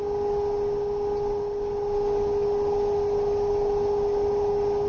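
Electric potter's wheel running at a steady speed, giving a steady whining tone with a fainter higher overtone.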